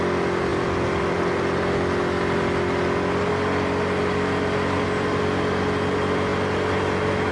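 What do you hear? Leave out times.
Small motor scooter engine running steadily at cruising speed over a constant rush of wind.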